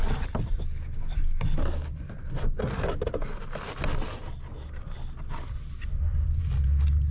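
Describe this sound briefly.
Irregular knocks, bumps and scrapes on a plastic sit-on-top kayak hull over a low rumble.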